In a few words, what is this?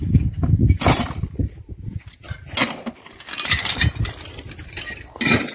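tile fragments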